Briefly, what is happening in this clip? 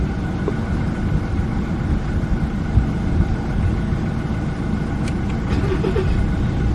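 Vehicle engine idling: a steady low rumble.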